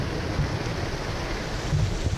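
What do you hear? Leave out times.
Waterfall pouring and splashing onto rock close by.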